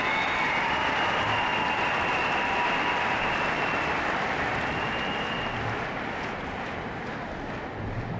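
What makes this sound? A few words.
applause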